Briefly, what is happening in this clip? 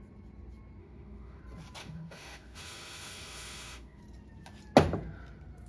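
A sticking part of a plastic carburetor being cleaned and handled.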